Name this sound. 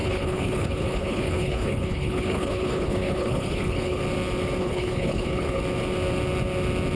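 RC plane motor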